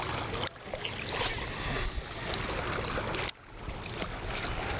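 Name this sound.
wind and waves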